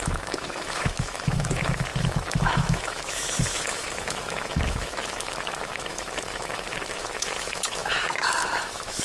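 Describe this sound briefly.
Cooking sounds from a black wok of fish stew over a wood fire: liquid bubbling, with a few sharp metal knocks and scrapes from the lid and ladle against the pan.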